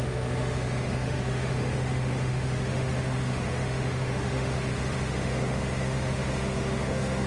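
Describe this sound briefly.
Scania N230UD double-deck bus with its Scania DC09 9.0-litre five-cylinder diesel running steadily at road speed, heard from inside the saloon, with tyre and road noise on a wet road.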